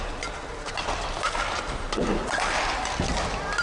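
Badminton rally: a series of sharp racket strikes on the shuttlecock, roughly one every half second to a second, with a shoe squeak on the court floor about two seconds in.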